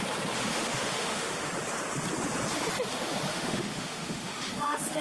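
Small waves breaking and washing up on a sandy beach, with wind buffeting the microphone.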